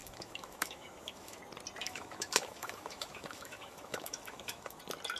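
Cooking oil poured in a thin stream from a plastic bottle into a hot wok: faint, irregular dripping ticks and small pops that grow busier toward the end.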